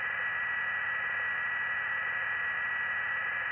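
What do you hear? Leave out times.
Steady hiss of an open radio or intercom audio channel, with a constant high tone running through it.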